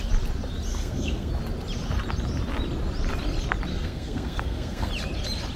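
Small birds chirping with many short, quick notes, over the crunch of footsteps on a path.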